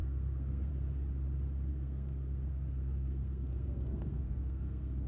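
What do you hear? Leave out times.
Car engine and road noise heard inside the cabin while driving.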